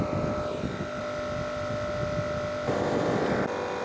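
A portable 12-volt air compressor, clipped to the car battery, running steadily as it pumps a tyre back up after it was let down for driving on sand. It makes a steady motor hum with a thin whine, briefly rougher and louder about three seconds in.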